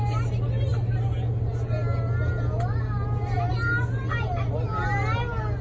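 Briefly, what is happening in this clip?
Sydney Metro train running through a tunnel: a steady low hum and rumble, with people's voices chattering over it.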